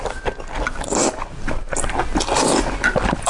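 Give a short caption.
Close-miked eating.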